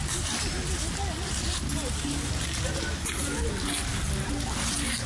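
Indistinct voices of people talking over a steady low rumble, with a few sharp clicks of metal pétanque boules knocking together as players pick them up.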